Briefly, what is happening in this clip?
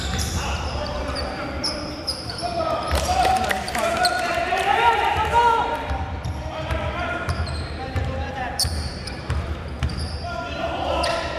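Basketball game on an indoor hardwood court: the ball bouncing and players' voices calling out, echoing in a large gymnasium hall.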